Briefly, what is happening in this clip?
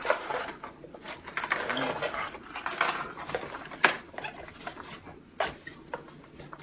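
Plastic lure packaging crinkling and rustling as packs are handled and set down on the table, with a few short sharp clicks.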